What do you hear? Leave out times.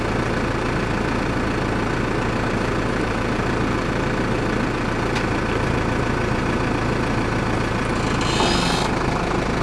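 Tractor diesel engine running steadily under a homemade hydraulic crane as it lifts a jumbo bag.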